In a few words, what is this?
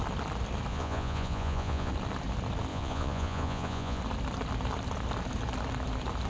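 rain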